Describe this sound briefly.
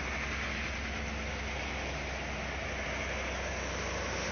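Diesel engines of a convoy of loaded sugarcane trucks running at full throttle through a bend, a loud steady rumble that carries on without a break.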